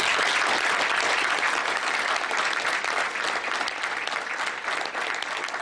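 Audience applauding, a dense clatter of many hands clapping that starts all at once and slowly thins out.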